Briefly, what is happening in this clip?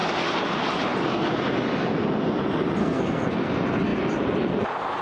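Jet roar of a formation of F-16 Fighting Falcon fighters flying overhead.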